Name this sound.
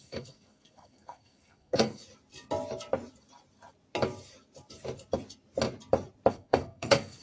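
pot stirring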